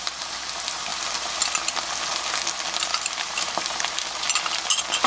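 Garlic scapes frying in oil in a nonstick pan as soy sauce is poured in: a steady sizzle with scattered crackles and pops.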